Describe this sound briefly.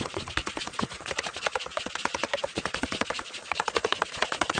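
Footsteps climbing wooden stairs: a rapid, steady patter of shoes on the treads.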